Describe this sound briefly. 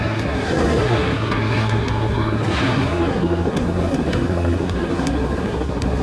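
Film soundtrack: a steady low rumbling drone.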